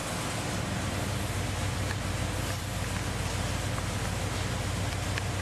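Big-block Chevrolet V8 running on an engine dynamometer, holding a steady speed with no revving.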